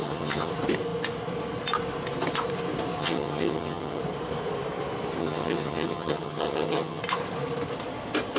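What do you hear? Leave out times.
Metal spatula and ladle clinking and scraping against a wok of braising pork belly, in scattered sharp clicks, over a steady mechanical hum.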